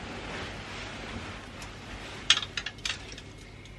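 A wedding gown's tulle and lace rustle softly as the dress is turned on its hanger. About two and a half seconds in come several quick light clicks and clinks as the hanger hook catches on the clothes rail.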